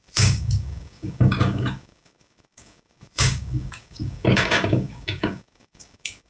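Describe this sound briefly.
Plastic K'nex rods and connectors being handled and snapped together: a series of sharp clicks, with short spells of plastic pieces rattling and rubbing in between.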